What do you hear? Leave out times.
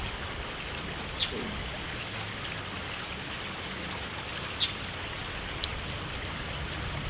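Steady wind rush with a low rumble of wind on the microphone, with a few faint, short high ticks scattered through it.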